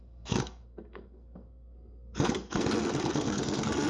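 Pneumatic impact wrench undoing the nut on a push mower's rear wheel: a short burst about half a second in, then about two seconds of rapid hammering near the end, with a brief pitched whine as it stops.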